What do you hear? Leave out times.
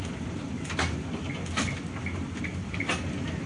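Mini toy train rolling along its narrow-gauge track: a steady low rumble with irregular clicks from the wheels running over the rails.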